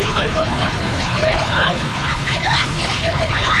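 Several people talking at once in the background over a steady low rumble of street traffic.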